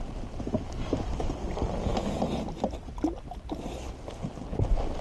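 Irregular light knocks and rustling from handling a landing net and gear on the floor of an inflatable boat, with a small cluster of knocks near the end.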